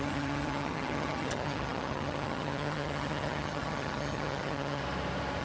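Cat M315 wheeled excavator's diesel engine running steadily with the hydraulics working the boom and bucket; a higher tone in the drone drops away about half a second in.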